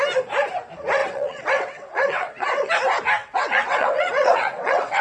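Several dogs barking and yipping together, short overlapping barks coming several times a second without a break.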